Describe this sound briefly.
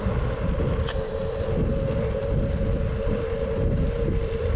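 Wind buffeting the microphone and tyre rumble on asphalt from a Xiaomi Mi 1S electric scooter gaining speed downhill.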